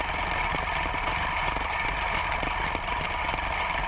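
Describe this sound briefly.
Small plot combine harvesting soybeans, its engine and threshing machinery running steadily and heard up close from on the machine, with a steady whine among the noise.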